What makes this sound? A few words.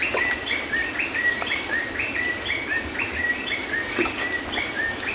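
bird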